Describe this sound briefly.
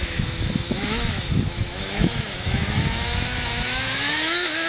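Kyosho Nitro Blizzard RC snowcat's 0.11 nitro engine running, its pitch rising and falling again and again as the throttle is opened and closed while the tracked model drives.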